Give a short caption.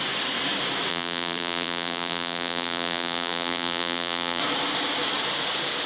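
Aérogommage (low-pressure abrasive blasting) nozzle running continuously: a steady, loud, high hiss of compressed air and fine abrasive media blasting paint off a car chassis's sheet-steel floor pan.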